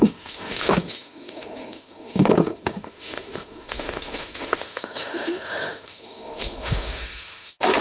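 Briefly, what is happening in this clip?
Insects droning steadily at a high pitch, broken by many sharp knocks and clicks.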